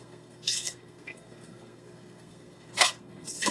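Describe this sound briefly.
A fork clinking and scraping against a bowl while a piece of fish is turned in flour: a few separate clinks.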